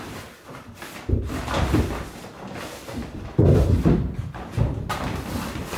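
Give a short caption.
Silver plastic tarp rustling and crinkling in irregular bursts as it is folded and tucked around a wooden frame.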